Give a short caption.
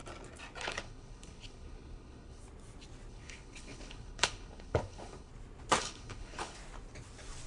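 Gloved hands handling trading cards and cardboard card boxes: soft rustling.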